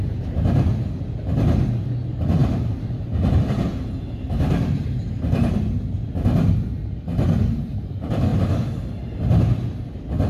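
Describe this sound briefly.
Double-stack intermodal container freight train rolling past.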